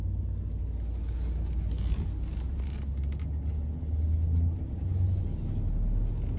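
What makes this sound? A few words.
pickup truck engine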